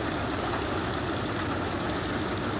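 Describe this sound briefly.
The two Pratt & Whitney R-1830-92 fourteen-cylinder radial engines of a Consolidated PBY-5A Catalina run steadily at low power with the propellers turning as the flying boat taxis.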